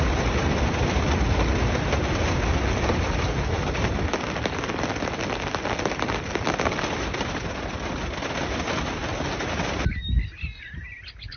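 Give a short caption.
Heavy steady rain falling on a tarp awning and canvas tent, with scattered sharper drop hits.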